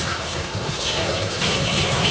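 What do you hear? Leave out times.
Breadcrumbs rustling and scraping faintly on a plate as hands roll a bread-wrapped stuffed chilli in them, over a steady low hum and hiss.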